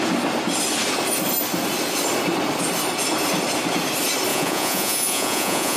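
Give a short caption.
Container freight trains hauled by EF210 electric locomotives rolling past level crossings, with a steady rumble and clatter of wagon wheels over the rail joints.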